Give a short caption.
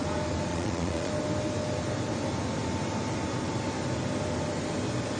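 Rice milling unit machinery running: a loud, steady mechanical drone with a faint steady whine, unchanging throughout.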